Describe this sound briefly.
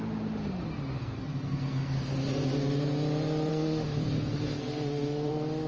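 Sport motorcycles accelerating through hairpin bends one after another, engine pitch climbing with each gear and stepping at the shifts.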